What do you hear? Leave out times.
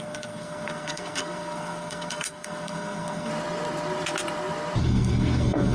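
Wooden stick stirring yogurt on a wooden plate, clicking and tapping against the wood.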